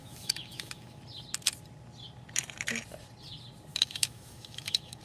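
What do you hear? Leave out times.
Plastic Lego bricks clicking and clattering as small hands pick them up and press them onto a model: a dozen or so short, irregular clicks.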